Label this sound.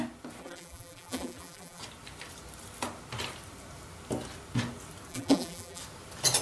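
spoon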